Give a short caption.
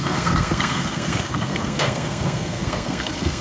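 Hot cast bronze quenched in a galvanized can of water, the water hissing into steam around the metal. The hiss starts abruptly and holds steady.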